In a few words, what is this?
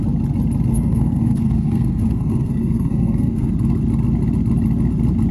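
truck engine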